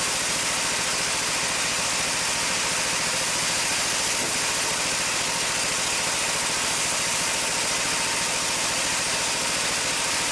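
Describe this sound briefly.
Sawmill band saw idling: a constant, loud machine hum with steady tones, running free before any cut begins.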